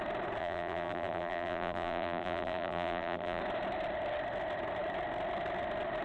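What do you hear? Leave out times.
Cagiva Elefant 600 motorcycle engine running steadily at an even, unchanging pitch while the bike rides along, heard loud and close from a camera mounted on the motorcycle.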